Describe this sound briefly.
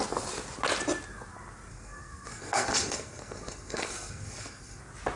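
Paper instruction leaflet being unfolded and handled: irregular crisp rustles and crackles of paper.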